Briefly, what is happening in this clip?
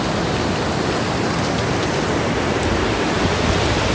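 Ocean surf breaking and washing up a sandy beach.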